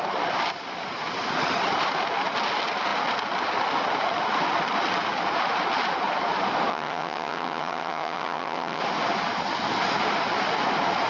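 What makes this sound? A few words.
wind noise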